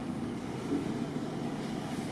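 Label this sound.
background rumble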